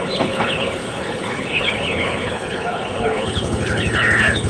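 Birds chirping and calling in outdoor ambience. A low steady hum comes in abruptly about three and a half seconds in.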